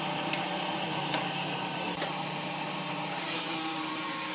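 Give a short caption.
Sliding-carriage table saw cutting through thick reddish hardwood: a steady cutting noise over the motor's hum, with a few light clicks.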